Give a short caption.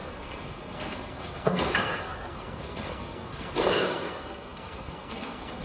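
Automatic bottle filling and capping line running.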